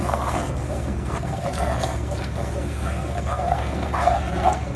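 A metal spoon stirring thick curry in a clay pot, with irregular scraping sounds, over a steady low hum.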